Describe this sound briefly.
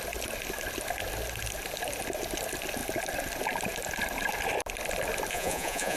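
Underwater sound picked up by a camera held below the surface while snorkeling over a coral reef: a steady muffled watery rush with scattered small clicks and crackles.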